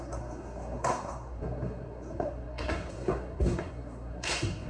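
Silicone spatula scraping and knocking against stainless steel bowls as farmer's cheese is scraped from one bowl into a stand mixer's bowl: a string of separate knocks and clicks, the loudest with a dull thump a little past halfway.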